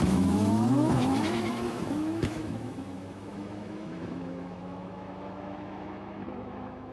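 A drag-racing car at full throttle pulling away down the strip: the engine note drops and climbs again through quick gear changes with a few sharp cracks, then keeps rising as it fades into the distance.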